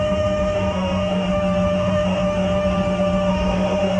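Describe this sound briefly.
Brushless motors and propellers of an iFlight BattleAxe 5-inch FPV quadcopter (2307 2400kv motors) whining steadily in flight, picked up by the drone's onboard camera.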